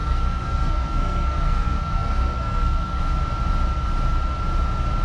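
Long Island Rail Road commuter train heard from inside a car while it moves along the line: a steady low rumble of wheels on track, with a steady high-pitched whine over it.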